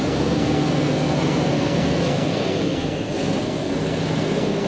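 Tri-axle dump truck's diesel engine running steadily, with the PTO-driven hydraulic hoist engaged and the dump bed raised.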